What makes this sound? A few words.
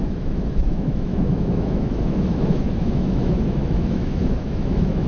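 thunder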